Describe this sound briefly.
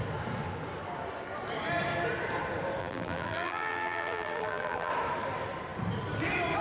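A basketball bouncing on a hardwood gym floor, with spectators and players shouting and calling out on and off throughout, echoing in a large gymnasium.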